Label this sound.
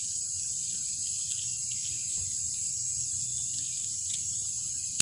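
cicada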